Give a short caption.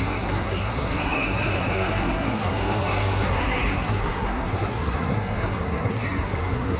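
Freight train rolling past, a steady low rumble with faint higher-pitched sounds coming and going.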